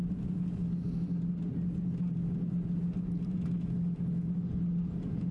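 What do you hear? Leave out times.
Cabin noise of an Airbus A350-900 taxiing: the engines at taxi power and the air-conditioning give a steady low drone with a strong constant hum.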